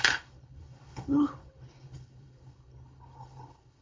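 A short sharp clatter just after the start, a woman's brief "ooh" about a second in, then faint handling sounds as she picks up a tumbler to drink water.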